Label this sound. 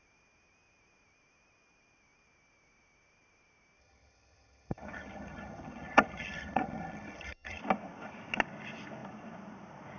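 background noise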